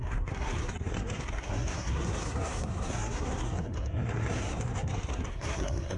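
Wind buffeting the microphone: loud, steady wind noise with a heavy low rumble.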